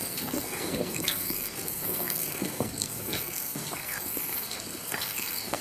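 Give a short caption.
Footsteps crunching slowly on dry, stony ground while insects chirp in a regular, pulsing rhythm.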